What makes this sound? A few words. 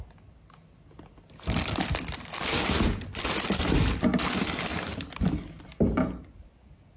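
plastic bag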